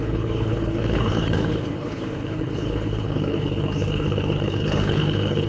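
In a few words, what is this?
tractor engine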